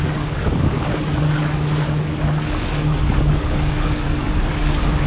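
Sightseeing boat's engine running steadily, with wind buffeting the microphone and water rushing past the hull. The low rumble builds a little toward the end.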